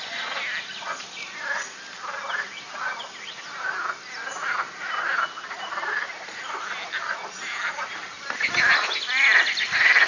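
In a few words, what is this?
frog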